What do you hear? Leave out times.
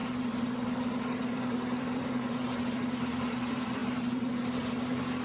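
Diesel engine of a yellow railway track-maintenance vehicle running steadily with a constant hum.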